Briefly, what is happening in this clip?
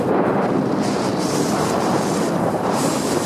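Skis sliding and scraping over hard-packed snow on a downhill run, a steady rushing rumble, with wind on the microphone and brief higher hisses as the edges bite.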